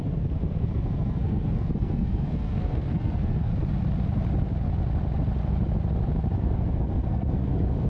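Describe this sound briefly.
Harley-Davidson Sportster S's V-twin engine running steadily as the motorcycle rides along, mixed with wind noise on the microphone.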